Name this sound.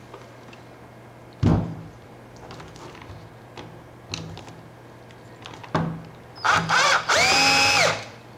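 cordless screwdriver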